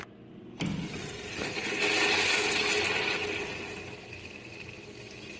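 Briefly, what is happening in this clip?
American Standard Allbrook urinal flushing through its manual flush valve. A click comes first.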